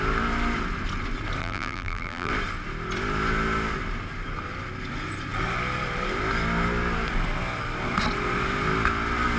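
Polaris RZR XP1000's parallel-twin engine heard on board, revving up and falling back again and again as it is driven hard. A few sharp knocks come near the end.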